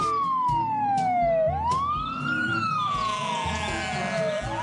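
Fire truck siren sounding a wail: each cycle climbs quickly and then falls slowly, repeating about every three seconds. A steady higher tone joins about three seconds in.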